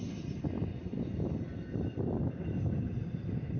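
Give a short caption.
Empty BNSF intermodal spine cars of a freight train rolling past on the mainline: a steady, loud rumble of steel wheels on rail, broken by occasional knocks and clanks from the empty cars.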